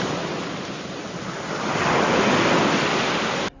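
Ocean surf: a steady rush of breaking waves that eases about a second in, swells again, and cuts off abruptly near the end.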